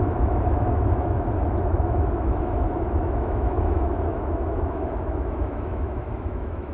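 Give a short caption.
Airbus A380's four Engine Alliance GP7200 turbofans running as the airliner rolls out after landing.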